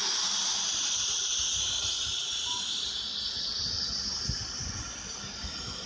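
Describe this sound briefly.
FORSUN FS1630ATC CNC router's spindle head during an automatic tool change.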